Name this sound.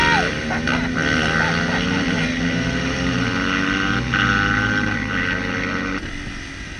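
motorcycle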